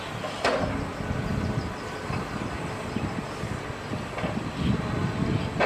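Hitachi hydraulic excavator's diesel engine running steadily under load as the machine swings its boom. Sharp knocks punctuate it, a lighter one about half a second in and a louder one near the end.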